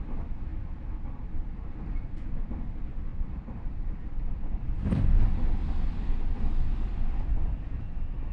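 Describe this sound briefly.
Odakyu 5000 series electric train with a Mitsubishi SiC inverter, heard from inside the car while running: steady wheel-on-rail rumble.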